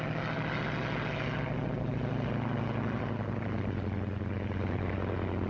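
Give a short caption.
Twin-engine propeller airplane's piston engines droning steadily as it lands and taxis.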